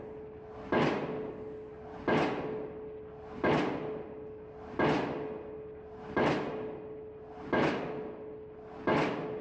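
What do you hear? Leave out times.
Diesel impact pile hammer driving a steel pile.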